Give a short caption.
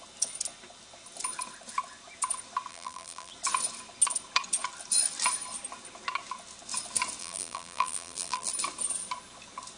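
Irregular light metallic clinking and jingling, sometimes several clinks in quick succession, from the iron chain hanging on an Asian elephant as it moves.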